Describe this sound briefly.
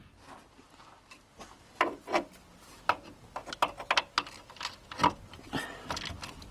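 Half-inch ratchet with a 15 mm deep-well socket working a brake caliper bolt loose: irregular runs of pawl clicks and metal clinks.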